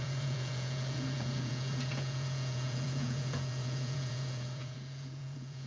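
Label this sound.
laser engraver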